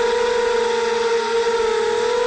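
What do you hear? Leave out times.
Mini FPV quadcopter's electric motors and propellers whining steadily, heard from the camera on the craft itself.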